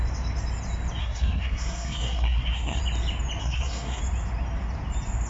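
Small birds chirping and twittering, with a quick run of high chirps through the middle, over a steady low background rumble.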